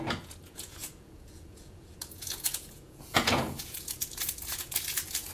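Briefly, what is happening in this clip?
Hands handling trading cards and foil card-pack wrappers.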